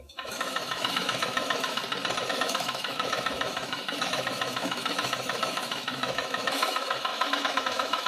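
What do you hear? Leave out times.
Two clicks as a plug is pushed into a power socket.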